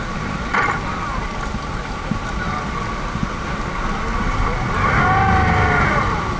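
Boat's outboard engine idling steadily with a faint steady whine. There is one sharp click about half a second in. Near the end comes a drawn-out voice that rises and then falls in pitch.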